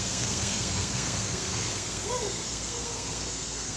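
Steady low rumbling noise of wind and harbour background, with a brief faint distant voice a little past halfway.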